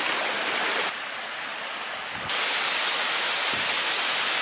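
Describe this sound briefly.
Rushing water from a rocky cascade and a waterfall: a steady hiss of falling water.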